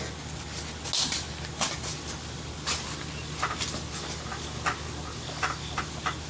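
Scattered short clicks and light slaps, roughly one a second, the sharpest about a second in: flip-flop footsteps on grass and handling of a battered flip phone.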